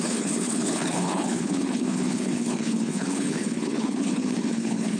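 Off-road 4x4 engine running, its note rising and falling with the throttle.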